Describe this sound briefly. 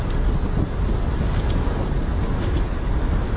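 Wind buffeting the microphone of a camera worn by a cyclist on a moving road bike, a steady low rumble mixed with tyre and road noise and nearby car traffic. Scattered light clicks run through it.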